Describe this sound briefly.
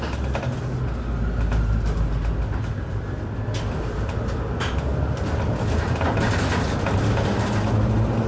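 Mercedes-Benz Citaro G articulated bus driving, heard from inside at the front: steady engine and road noise.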